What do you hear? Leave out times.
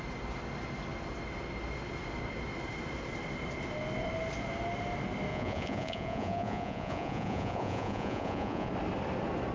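Keikyu New 1000 series traction equipment, a Toyo IGBT + SiC hybrid VVVF inverter, whining as the train accelerates, its tones gliding upward in pitch over the rumble of motors and wheels. A few wheel clacks over rail joints can be heard.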